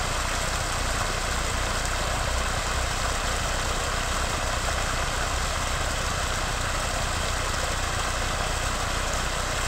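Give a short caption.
Muddy rain floodwater rushing steadily over a gravel and dirt track: a continuous hiss with a low rumble beneath it.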